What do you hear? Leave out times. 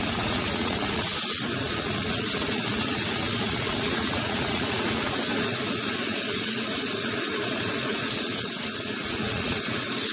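Small vacuum (flame-licker) engine running and driving a Lego three-speed gearbox, a steady fast mechanical rattle of the engine and plastic gears.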